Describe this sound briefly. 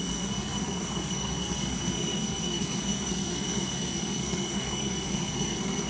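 Steady jet-turbine whine and rumble around a parked Boeing 747-400, with high steady whistling tones over the noise.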